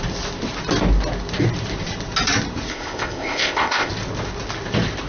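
Scattered short knocks and clicks of things being handled in a kitchen, with a low thump about a second in.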